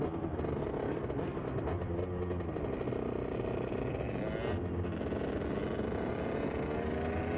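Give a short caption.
Two-stroke dirt bike engine running while riding, its revs rising and falling several times, with other motorbikes running close by.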